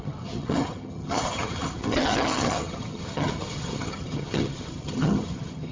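Metal cutlery and dishes clattering and clinking in a string of short knocks, the loudest about two seconds in, as a spoon is fetched and handled.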